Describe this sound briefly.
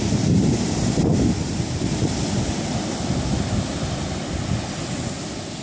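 Ocean surf washing onto a sandy beach.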